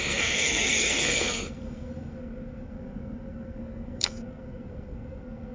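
Aerosol spray-paint can spraying in one hiss of about two seconds, followed a few seconds later by a single sharp click, over a faint steady hum.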